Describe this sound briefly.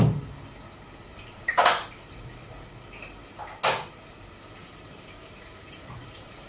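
A handful of sharp knocks and clicks of cookware being set on a ceramic hob and of range-hood controls being pressed.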